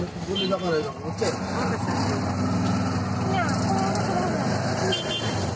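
Auto-rickshaw engine running steadily as it drives, heard from inside the grille-sided cab, with voices over it.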